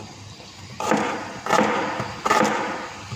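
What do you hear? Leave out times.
Cleaver slicing shallots on a cutting board.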